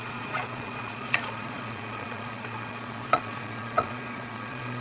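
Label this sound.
juicer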